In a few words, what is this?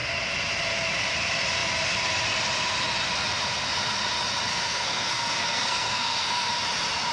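freight train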